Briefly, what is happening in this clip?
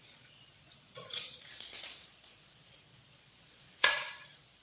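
Potato kababs frying in shallow oil with a low sizzle, while metal tongs clack against the frying pan and plate a few times as the kababs are lifted out.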